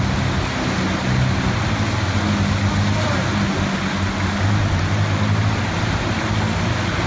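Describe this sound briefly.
Rescue personal watercraft's engine revving up and down as the rider works the throttle, over the rush of fast white water.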